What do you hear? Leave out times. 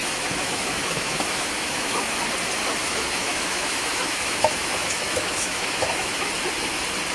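Heavy rain pouring down steadily, a dense even hiss of a downpour.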